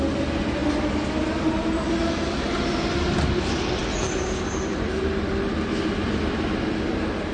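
Metro train traction motors whining as a train pulls away, the pitch rising steadily for about three seconds and then fading. Under it runs a steady low rumble.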